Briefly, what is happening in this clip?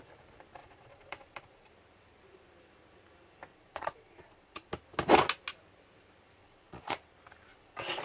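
Clicks and knocks of a Toshiba C55 laptop's plastic bottom case and battery being handled and pressed into place. They come scattered.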